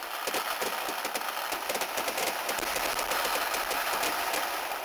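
Kerala vedikkettu fireworks: a continuous barrage of black-powder firecracker blasts, many a second, going off in a dense rattle like machine-gun fire.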